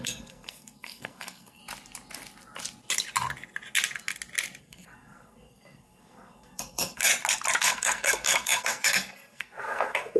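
A fork beating eggs in a bowl, clinking against the side in a fast, even run of about eight strokes a second for a couple of seconds past the middle. Before that, scattered taps and scrapes of a fork on a plate.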